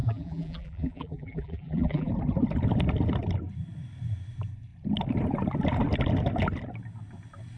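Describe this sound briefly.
Scuba diver breathing through a regulator underwater.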